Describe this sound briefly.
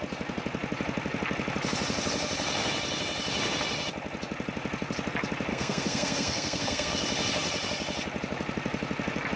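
Homemade circular saw running steadily under a low machine drone, ripping waru wood into battens.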